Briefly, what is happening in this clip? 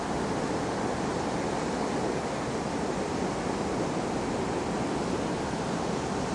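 Ocean surf on the beach.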